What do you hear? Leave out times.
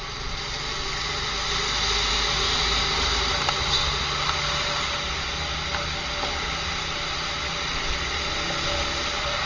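Motorcycle engine running while riding through city traffic.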